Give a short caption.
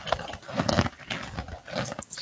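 Computer keyboard typing a login name and password, a quick run of keystrokes mixed with several louder short bursts.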